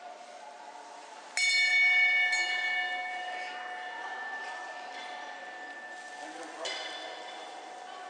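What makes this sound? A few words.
bell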